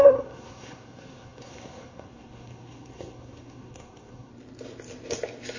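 A handbag being handled and opened: faint rustling and small clicks of its hardware, with a cluster of sharper clicks about four and a half seconds in. A brief vocal sound comes right at the start.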